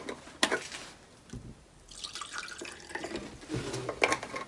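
Acetone poured onto a polystyrene foam block: liquid dripping and trickling, with a click about half a second in and a faint hiss from about two seconds in as the foam dissolves.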